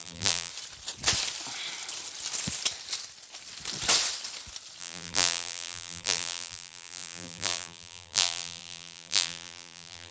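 Machete slashing through dry bush and grass: a series of sharp swishing cuts, roughly one a second at an uneven pace.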